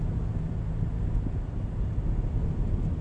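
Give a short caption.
Car driving at a steady pace, heard from inside the cabin: a steady low engine hum over tyre and road rumble.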